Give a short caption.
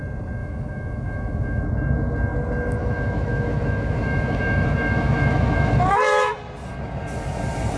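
A Victorian T class diesel-electric locomotive and its train approaching, the engine's rumble growing louder.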